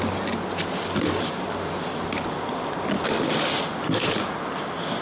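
A few light clicks and knocks of a hard plastic toy cauldron being handled on a table, spaced irregularly about a second apart.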